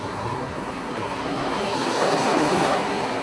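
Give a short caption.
Sea surf washing onto a sandy beach.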